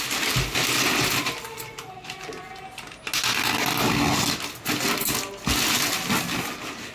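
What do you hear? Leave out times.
Plastic courier mailer bag crinkling and rustling in bursts as it is pulled and torn open by hand.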